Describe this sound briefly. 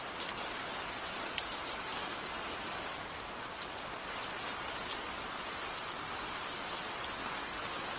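Steady rain falling, an even hiss with scattered drops ticking sharply on a surface.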